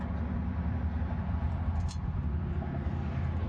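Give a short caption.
Steady low rumble of an engine running, unchanging throughout.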